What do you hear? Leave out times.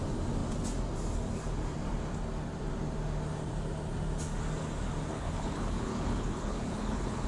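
Mitsubishi Fuso heavy truck's diesel engine running with road noise, heard from inside the cab while driving; a steady rumble whose pitch shifts a little.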